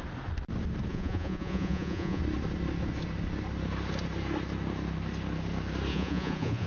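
A motor engine running with a steady low drone. The sound cuts out for a split second just under a second in, then the drone carries on.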